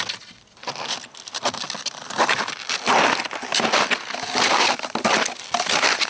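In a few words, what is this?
snowshoe footsteps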